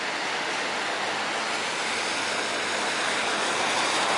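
Steady hiss of rain and car tyres on a wet city street, growing slightly louder.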